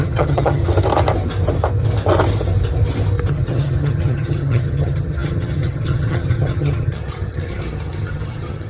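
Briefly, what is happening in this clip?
Lapidary slab saw running with a steady low hum.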